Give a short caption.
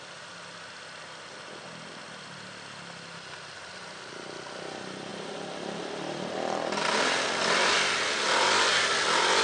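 Honda SH150 scooter's single-cylinder four-stroke engine and exhaust as it rides around.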